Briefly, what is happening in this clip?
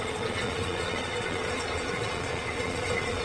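The old Fluidmaster 400 fill valve in a 1984 Crane Radcliffe toilet tank refilling the tank after a flush.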